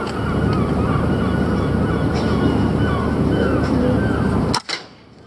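A single shot from a pre-charged pneumatic air rifle about four and a half seconds in: one sharp crack over steady background noise, with a fainter knock a moment after it. It is a pest-control shot at a feral pigeon.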